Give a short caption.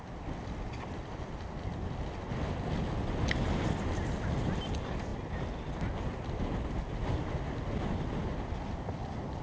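Wind buffeting the microphone of a camera on a moving bicycle.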